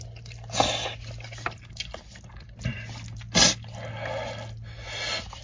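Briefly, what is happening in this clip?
A person eating instant ramen: slurping and chewing noodles, with wooden chopsticks scraping and tapping against the inside of the cup in short irregular clicks. A low steady hum runs underneath.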